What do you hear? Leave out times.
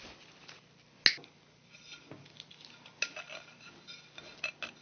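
Handling noises on a workbench: intermittent scraping, rustling and clinks as corrugated plastic wire loom is pulled through a rubber gasket and a metal mounting plate, and the plate is picked up and turned over.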